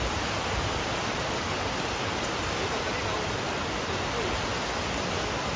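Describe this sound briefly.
Waterfall pouring over rock ledges into a pool: a steady rush of falling water.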